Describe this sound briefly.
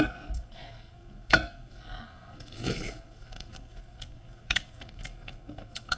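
Close-miked chewing and mouth sounds while eating: a steady scatter of small wet clicks.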